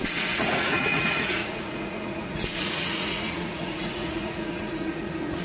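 Automatic centerless grinding line running with a steady machine hum, broken twice by loud bursts of hissing, each about a second long.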